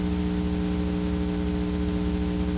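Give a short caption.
Steady electrical mains hum: several unchanging tones stacked over a faint hiss.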